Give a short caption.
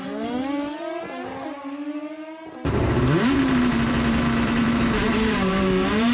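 Naturally aspirated Honda drag car engines revving hard and accelerating, with held high revs that drop away and rising sweeps as the car pulls through the gears.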